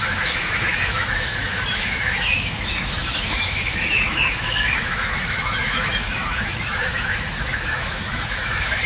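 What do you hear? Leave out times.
Small birds chirping and trilling in a continuous, overlapping chorus over a low steady rumble.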